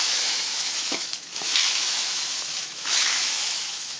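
Homemade cardboard-tube rain stick tipped end over end, the grains inside pouring down through it with a rushing hiss. The hiss swells and fades three times, starting afresh at each turn.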